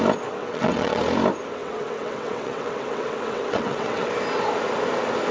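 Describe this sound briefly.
Six-wheel dump truck's diesel engine revved hard in repeated bursts as its rear wheels spin and slip in deep mud.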